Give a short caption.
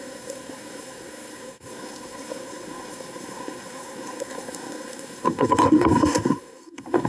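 Scuba diver breathing through a regulator underwater.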